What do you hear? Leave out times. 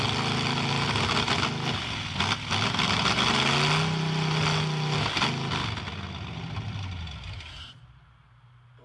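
Ford 460 V8 with open headers, hard to start after sitting a long time.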